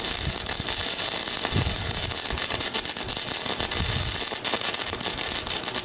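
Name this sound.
welding arc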